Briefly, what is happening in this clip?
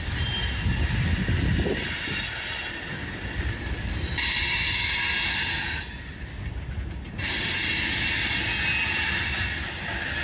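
Covered hopper cars of a loaded grain train rolling past, with high wheel squeal that comes and goes over a steady low rumble of wheels on rail.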